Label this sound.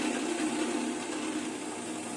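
grinder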